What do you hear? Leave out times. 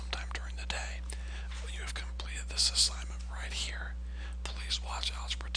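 A person's voice, faint and whispery, coming in short broken stretches throughout, over a steady low electrical hum.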